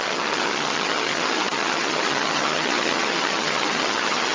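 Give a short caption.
The river Steyr's shallow, clear water flowing over a bed of pebbles and stones: a steady, even stream sound, more hiss than rumble, that does not change.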